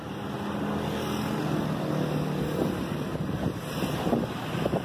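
Street noise outdoors: a low, steady engine hum with wind buffeting the microphone.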